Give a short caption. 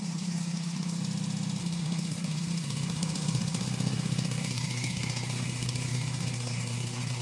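1975 BMW R75/6's air-cooled flat-twin engine idling steadily.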